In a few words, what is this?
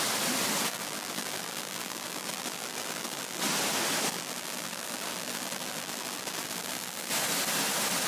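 stream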